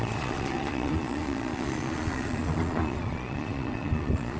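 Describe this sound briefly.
Large Liebherr R 976 crawler excavator working, its diesel engine running steadily at a constant low note. A few short sharp noises rise above the engine.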